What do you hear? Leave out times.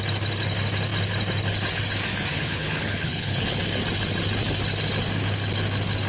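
A long-tail boat's big exposed stock bus engine running steadily under way, a constant low engine drone with no change in speed.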